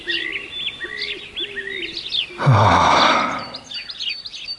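Small birds chirping in short repeated calls, with a single sigh about three seconds in, louder than the birds.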